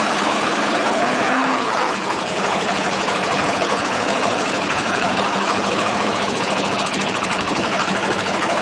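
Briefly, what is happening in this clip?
Engine of a front-engined Formula Junior racing car running at low revs as it is driven slowly, heard close from the car itself, its pitch rising and falling a little with the throttle.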